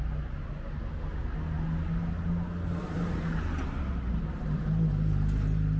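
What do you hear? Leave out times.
Street traffic.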